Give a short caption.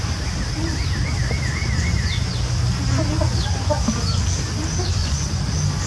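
Outdoor rural ambience.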